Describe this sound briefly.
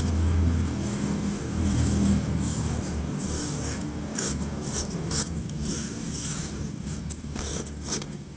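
Artline felt-tip marker drawing on paper: quick short strokes in irregular runs, a few of them sharper and louder.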